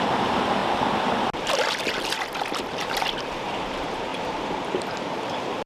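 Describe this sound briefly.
Steady rush of running water.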